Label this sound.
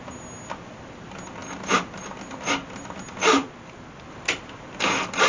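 cordless drill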